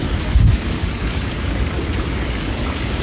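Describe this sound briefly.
Thick fruit chutney bubbling and sputtering in a pan on the stove, a steady crackling hiss.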